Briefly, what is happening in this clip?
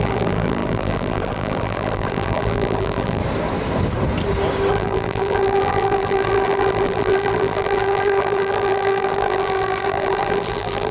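Electric roller shutter door of a tram depot hall running down.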